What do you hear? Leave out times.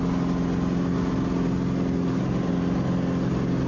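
Single-engine propeller airplane's engine and propeller droning steadily at takeoff power during the takeoff roll, heard from inside the cabin.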